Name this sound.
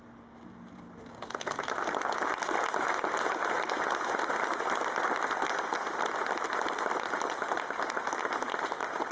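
crowd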